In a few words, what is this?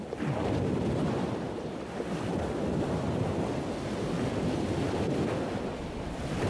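ocean waves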